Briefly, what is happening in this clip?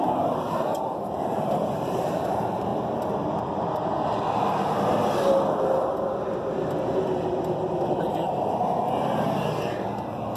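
Steady rushing motor-vehicle noise that swells and fades several times.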